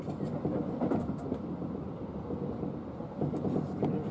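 Tobu 8000-series electric train running, heard on board: a steady rumble and rattle, with a few clacks from the wheels over the rail joints.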